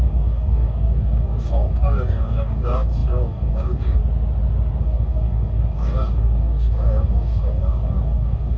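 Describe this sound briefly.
Steady low rumble of a truck's engine and tyres heard from inside the cab while driving through a road tunnel.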